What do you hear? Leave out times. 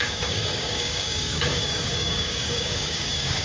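Cordless drill spinning a flexible rotary brush rod inside a dryer vent duct, scouring out lint.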